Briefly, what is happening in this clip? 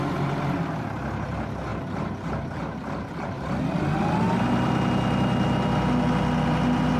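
Kalmar DC 10-600 ten-tonne diesel forklift's engine running steadily as it drives.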